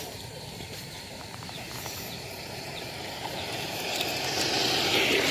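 A motor running steadily, growing louder over the last two seconds, with a few light handling clicks near the start.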